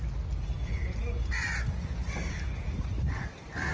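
Crow cawing: two loud caws, about one and a half seconds in and near the end, with fainter calls between, over a low steady rumble.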